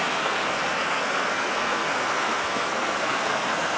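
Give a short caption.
Floodwater of a swollen creek rushing past trees and churning over rocks in a steady, unbroken wash of noise.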